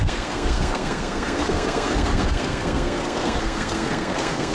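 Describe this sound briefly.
Sea surf washing against the rocks at the foot of a cliff.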